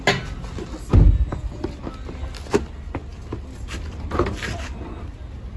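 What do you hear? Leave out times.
Hard-shell suitcases being handled and loaded into a car boot: a few knocks and clicks.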